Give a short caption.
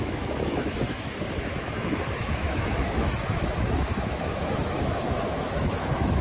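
Sea surf washing in with wind buffeting the microphone.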